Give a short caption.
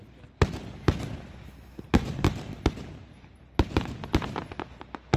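Aerial fireworks shells bursting in a steady barrage of sharp bangs, often two or three in quick succession, each dying away in a short echo before the next.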